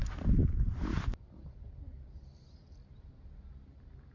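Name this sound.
water splash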